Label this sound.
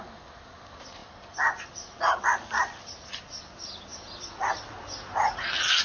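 dog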